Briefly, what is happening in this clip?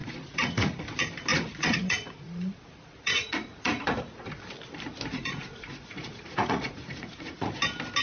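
Phillips screwdriver turning the CPU heatsink screws in a Dell Precision T5500 workstation: a long run of irregular small metal clicks, ticks and scrapes, with louder sharp clicks scattered throughout.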